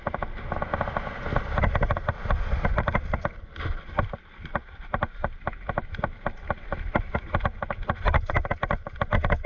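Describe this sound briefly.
Mountain bike descending a rough dirt trail: a steady rushing rumble of tyres over the ground.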